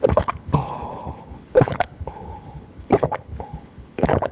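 A person gulping water from a glass mug, close-miked: about four loud swallows, each a little over a second apart.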